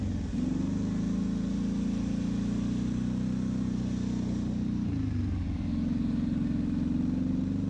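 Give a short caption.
ATV engine running under way.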